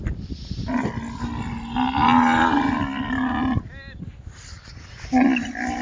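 Dromedary camels mating: one of the pair gives a long, low call of about three seconds starting half a second in, then a second, shorter call near the end, over a steady low rumble.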